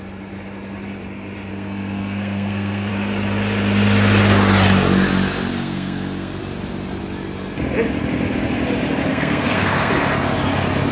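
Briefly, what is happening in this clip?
Motor vehicle engines running.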